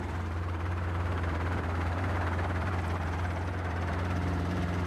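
Robinson R22 helicopter's engine and rotor running in flight, heard from inside the cockpit: a loud steady low drone with rushing air noise.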